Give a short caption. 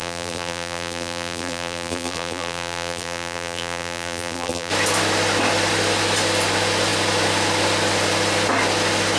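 Microwave oven running at 700 W while heating 400-grit silicon carbide, a steady hum with a few faint ticks.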